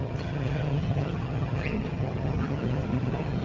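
Street traffic: the low, steady rumble of a motor vehicle running close by.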